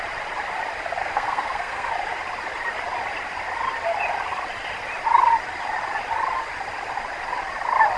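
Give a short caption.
A large flock of sandhill cranes calling together: many overlapping rolling, rattling calls in a continuous chorus, with a few louder calls standing out now and then.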